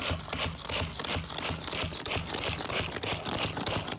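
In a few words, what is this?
food chopper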